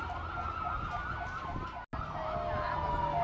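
Several emergency-vehicle sirens from an approaching sheriff's cruiser and fire trucks, wailing and yelping over one another. The sound cuts out for an instant a little past halfway.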